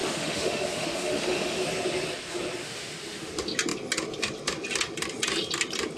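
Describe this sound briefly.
A metal spatula stirs braised pork in a steel pan.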